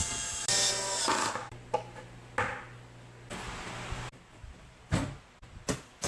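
Cordless drill driving screws into a cabinet's leg mount in two short whirring bursts. Then a knock as a thin backboard is laid on the cabinet, and from about two-thirds of the way in a run of hammer taps nailing the backboard on.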